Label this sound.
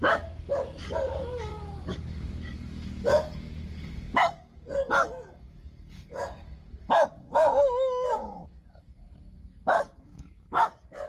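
dog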